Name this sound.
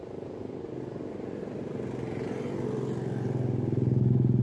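motorcycle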